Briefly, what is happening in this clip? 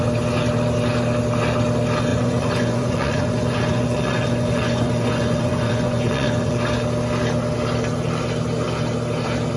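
Brastemp Total 9 kg top-load washer in its spin.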